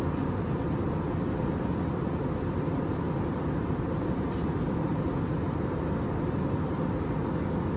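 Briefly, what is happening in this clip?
Airbus A320neo cabin noise in flight: a steady, even rush of engine and airflow noise heard from inside the passenger cabin, with a faint steady tone running through it.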